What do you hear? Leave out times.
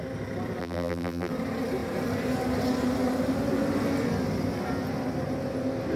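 A pack of Formula 500 speedway cars racing on a dirt oval, several engines running hard at once with their pitch rising and falling through the corners.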